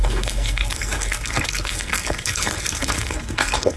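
A Samoyed chewing a piece of beef steak: a quick string of wet smacks and clicks, the sharpest about three and a half seconds in.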